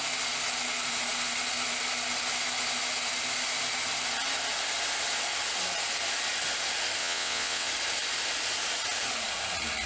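Benchtop band saw running steadily while cutting an angled spacer from a Delrin plastic block. A low hum under the noise stops about halfway in, as the blade comes through the cut, and the saw runs on.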